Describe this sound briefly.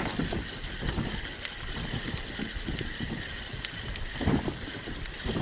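Wind buffeting the microphone in an open boat, with irregular small knocks and rustles.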